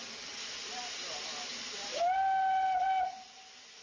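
Saddle-tank steam locomotive hissing steam, then sounding its steam whistle once for about a second, a little over two seconds in; the hiss stops as the whistle starts.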